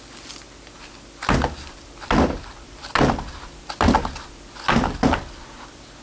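A silicone heart mold filled with mango mousse banged down on the counter six times, dull thuds about one a second, the last two close together. The tapping knocks out air bubbles and levels the mousse.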